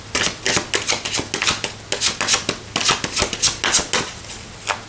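A deck of tarot cards being shuffled by hand: a quick, irregular run of short card clicks.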